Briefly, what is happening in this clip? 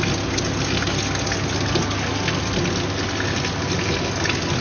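Water running through the GUNT HM 150.11 pipe-losses trainer and pouring from an open red PVC outlet pipe into the collecting tank.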